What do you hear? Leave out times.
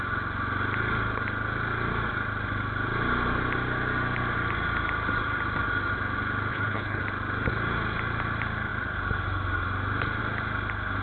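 All-terrain vehicle (quad) engine running steadily at low trail speed, with scattered sharp knocks and rattles.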